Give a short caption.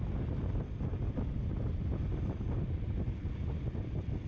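Wind buffeting the camera microphone as a mountain bike descends a paved road at speed: a dense, loud low rush.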